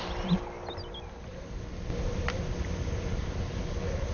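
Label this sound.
insects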